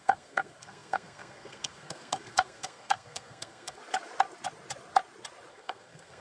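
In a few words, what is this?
knife chopping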